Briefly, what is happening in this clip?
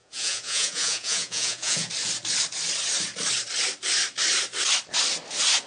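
Sandpaper rubbed by hand over cured fiberglass laminate in quick, rhythmic back-and-forth strokes. This is the sanding between layers that knocks down stray glass strands so the next layer of cloth lies flat without air bubbles.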